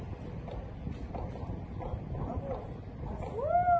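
Steady wind noise on the microphone. Near the end comes a loud, short pitched call that rises and then falls.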